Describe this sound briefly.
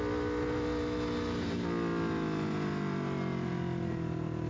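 Yamaha MT-03's 321 cc parallel-twin engine running through an SC-Project full exhaust while being ridden.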